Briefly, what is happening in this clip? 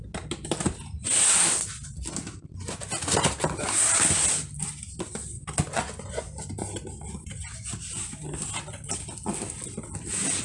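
Cardboard speaker box being opened and handled: irregular scraping, rustling and sliding of cardboard flaps and packaging, with scattered sharp clicks and knocks.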